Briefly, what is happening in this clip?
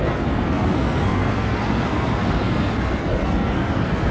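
Steady outdoor wind and water noise over a low rumble, with no clear event standing out.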